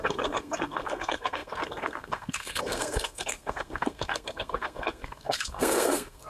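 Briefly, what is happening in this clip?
Close-miked chewing and biting of oden fish cakes and fish balls.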